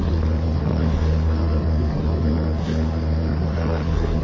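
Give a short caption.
2004 Haas TM-2 CNC toolroom mill running with a steady low hum.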